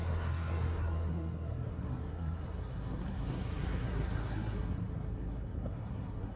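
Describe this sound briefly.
Vintage tractors driving past one after another close to the microphone.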